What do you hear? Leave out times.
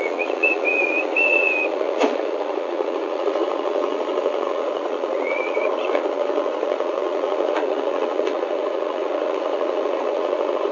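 JCB 3DX backhoe loader's diesel engine running steadily under load while it digs and dumps soil.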